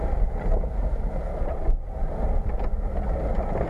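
Off-road vehicle heard from inside its cab while driving a bumpy dirt track: a steady engine-and-road drone with a heavy low rumble.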